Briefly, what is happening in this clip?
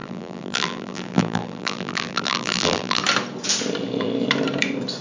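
Parts of an APS ASR 112 airsoft rifle being handled and fitted together: a run of sharp plastic and metal clicks and clacks.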